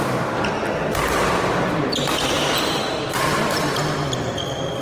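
Badminton rackets striking the shuttlecock in a doubles rally: three sharp hits about a second apart, echoing in the hall, with short high squeaks from players' shoes on the court floor between them.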